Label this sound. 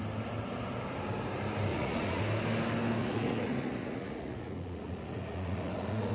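bus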